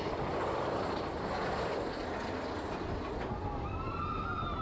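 Vekoma mine-train roller coaster cars running along the track: a loud, steady rumble and rattle of the wheels, with a thin high squeal joining about four seconds in as the train reaches a curve.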